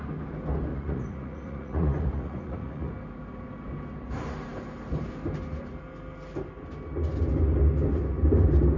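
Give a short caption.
Bin lorry engine running, heard from indoors through a window, with scattered knocks and clatters of wheelie bins being handled.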